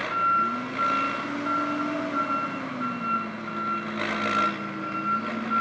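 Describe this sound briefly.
Forestry machine engines running.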